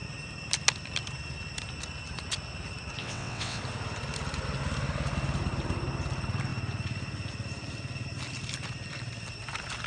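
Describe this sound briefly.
A motor vehicle passing by.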